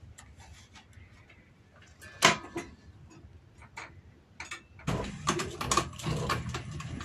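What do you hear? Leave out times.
Industrial leather sewing machine stitching thick leather with bonded nylon thread: rapid, even needle ticking over the motor's hum in two runs.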